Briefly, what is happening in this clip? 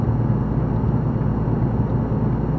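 Semi-truck's diesel engine running as the truck drives slowly.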